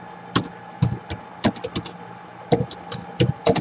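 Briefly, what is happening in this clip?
Typing on a Gateway laptop's built-in keyboard: irregular runs of quick key clicks broken by short pauses, over a faint steady hum.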